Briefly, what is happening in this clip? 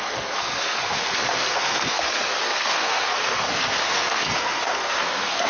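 Flowing river water: a steady rushing hiss with many small splashes and trickles through it.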